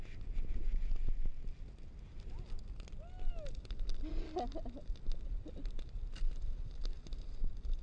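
Wind rumbling on the microphone, with scattered crackles and rustles from dry prairie grass and a grass fire. About three seconds in, a few short pitched calls rise and fall.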